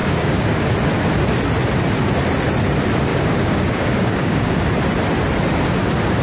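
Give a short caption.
Swat River white water rushing over and between large boulders in rapids: a loud, steady, unbroken rush of water.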